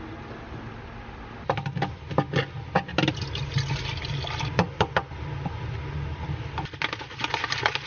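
Water poured from a plastic bottle into a plastic shaker cup: about one and a half seconds in, a run of glugging and sloshing starts, laced with sharp clicks and crackles of the plastic, and lasts until near the end.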